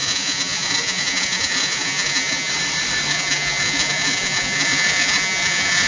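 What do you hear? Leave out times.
Automatic screen washing machine running: a steady hiss of water spray over a motor hum, with a thin steady high whine.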